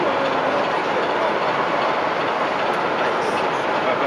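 A model diesel locomotive hauling a coach along a model railway layout, heard against a steady hall-wide background noise.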